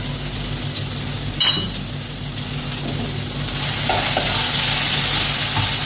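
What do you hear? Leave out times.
Potatoes frying in oil in a kadai on a gas stove, sizzling while a spatula stirs them, with a few sharp knocks of utensils against the pan.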